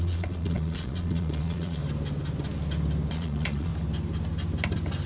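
Felt-tip marker writing capital letters on a sheet of paper: a run of short, faint strokes over a steady low hum.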